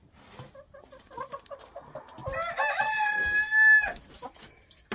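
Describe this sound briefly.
Chickens clucking in a quick run of short notes.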